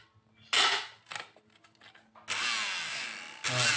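Two sharp clicks a second apart, then the small electric motor of an opened Philips hand mixer starts running with a rising whine, getting louder about a second later. Its plastic drive gears are stripped, so the motor spins while the beaters do not turn.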